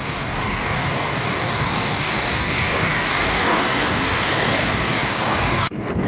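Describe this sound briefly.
GVB Combino electric tram pulling away from a stop and rolling off, over steady city traffic noise with a low rumble.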